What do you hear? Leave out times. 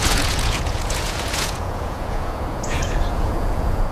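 Wind rumbling on the microphone.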